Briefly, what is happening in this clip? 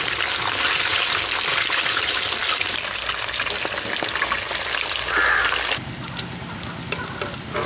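Fish pieces deep-frying in hot oil in a black kadai.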